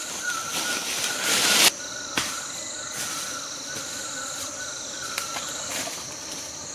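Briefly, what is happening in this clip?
Insects droning in the forest: a steady, high-pitched buzz that wavers slowly up and down in pitch.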